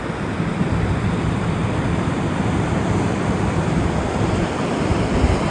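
Steady wind noise buffeting the microphone, a low unsteady rumble under a broad hiss.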